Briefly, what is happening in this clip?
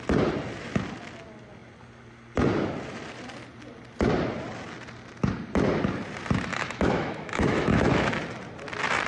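Aerial fireworks launching and bursting.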